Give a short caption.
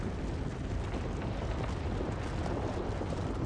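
Heavy, continuous rumbling crash of a huge mass of rock and ice collapsing and pouring down, dense and strongest in the low end.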